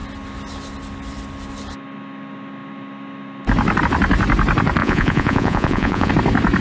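Low steady electrical hum, then about halfway a much louder rapid pulsing rattle cuts in and keeps going.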